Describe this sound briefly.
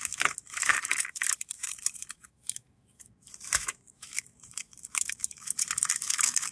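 Foil-lined plastic biscuit wrappers being torn open and crinkled by hand, in long spells of crackling with short pauses.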